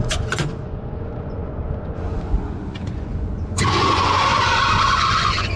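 Two sharp clicks as a York rooftop HVAC unit is switched on. About three and a half seconds in, a sudden steady rush of air starts as the unit's blower kicks on.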